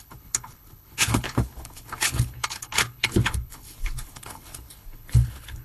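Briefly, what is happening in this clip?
Small parts and test leads being handled: irregular clicks, rattles and rustling.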